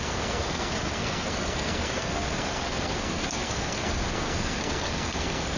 Urban Rain 03
Light rain recorded from an upstairs window facing an alley in an urban city environment.
urban, weather, field-recording, rain, storm